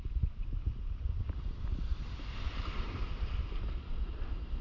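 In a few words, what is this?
wind and surf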